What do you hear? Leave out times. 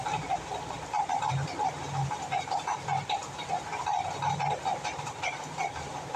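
Onion-spice masala cooking in a steel kadhai, bubbling with many faint, irregular little pops, and a few light clicks of a spoon against the steel.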